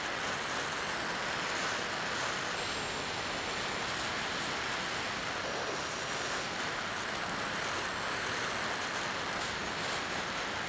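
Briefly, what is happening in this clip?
Foam-board flying wing in flight, heard from its onboard camera: a steady rush of wind with the EMAX GT2215 brushless motor and propeller running, and a thin high whine that wavers slightly.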